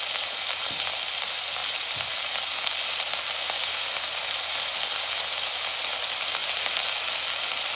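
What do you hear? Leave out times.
Chopped daikon, carrot and sausage stir-frying in oil in an enameled cast-iron pot: a steady sizzle that slowly grows louder.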